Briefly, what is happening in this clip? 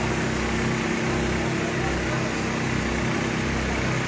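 An engine running at a constant speed, a steady drone with a broad hiss over it.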